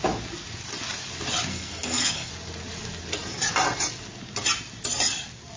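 Metal spatula stirring and scraping dry semolina into vegetables frying in a kadai, in irregular strokes with a sharp knock at the start and several louder scrapes.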